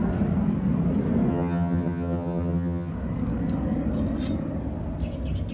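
Low rumble of a passing engine, slowly fading away.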